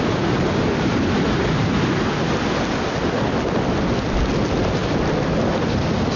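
Floodwater rushing in a storm, with strong wind buffeting the camcorder microphone: a steady, loud rush of noise.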